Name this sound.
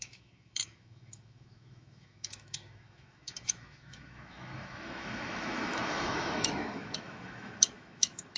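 brake master cylinder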